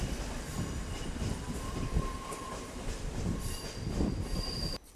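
Train passing close by: a heavy rumble with high, steady wheel squeal, stopping abruptly about five seconds in.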